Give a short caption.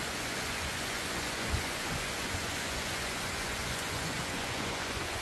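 Steady rushing of a shallow stream's water running over rocks and a low concrete apron.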